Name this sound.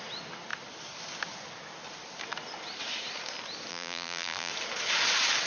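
skis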